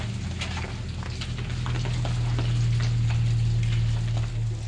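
Water splashing and dripping onto wet ground as it is poured from a plastic jug over a person's hands, many small irregular drops and ticks, over a steady low hum.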